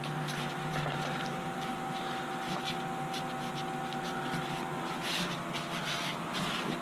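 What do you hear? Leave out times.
Scratchy, irregular rubbing and brushing strokes on paint-soaked canvas as it is worked smooth, over a steady background hum.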